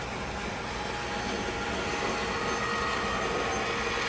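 Bandsaw running and resawing a thick board, the blade cutting steadily through the wood with a noise that grows a little louder as the cut goes on.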